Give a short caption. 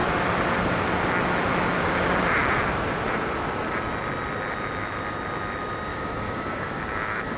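Electric motor and pusher propeller of a radio-controlled model plane heard from a camera on board: a steady whine over a rush of airflow.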